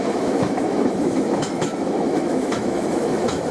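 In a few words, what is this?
steam train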